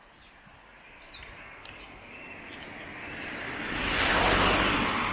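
A small car overtaking from behind and driving away on a paved road. The tyre and engine noise swells for a few seconds, is loudest about four and a half seconds in, then fades as the car pulls away.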